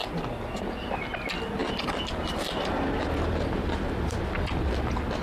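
Close-miked mouth sounds of chewing a mouthful of rice and mutton liver curry, many short wet clicks and smacks, with fingers squelching rice into curry on a steel plate.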